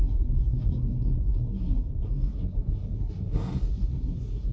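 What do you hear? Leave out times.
Steady low rumble of a B-52 bomber's eight jet engines, heard inside the cockpit.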